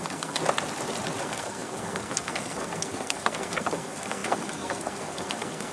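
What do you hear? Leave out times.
Steady rain falling, with many irregular sharp taps of drops striking a hard surface.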